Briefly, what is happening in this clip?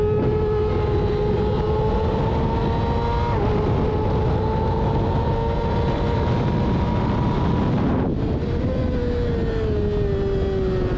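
Kawasaki ZX-6R 636 inline-four engine running hard on track, with a rush of wind over the helmet-mounted microphone.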